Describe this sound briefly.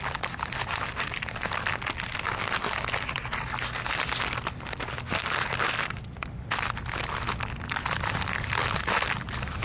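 Plastic instant-noodle packet crinkling as it is slit open with a knife and handled: a dense run of crackles.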